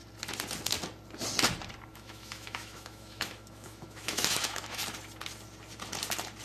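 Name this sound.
plastic wrapping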